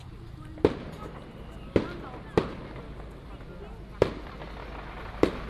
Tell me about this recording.
Firecrackers and fireworks, Traffic sound, Baishatun Matsu Pilgrimage Procession